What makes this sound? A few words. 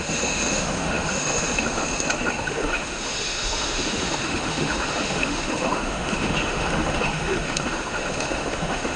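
scuba regulator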